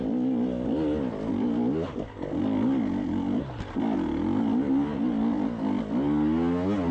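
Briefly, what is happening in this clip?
Two-stroke enduro motorcycle engine being revved up and down again and again, the throttle opened and closed in short bursts, with a few short knocks in between.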